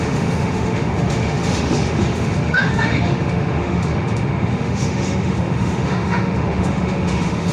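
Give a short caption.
Interior of a MAN NL323F city bus under way: its MAN D2066 diesel engine and drivetrain run with a steady low drone over road noise and cabin rattles.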